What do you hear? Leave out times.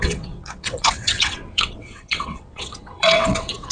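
Two people eating fish curry and rice by hand: chewing, with wet squishing of rice and curry and fingers scraping across steel platters, in irregular clicks and bursts.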